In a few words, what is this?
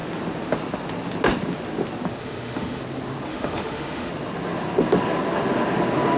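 police siren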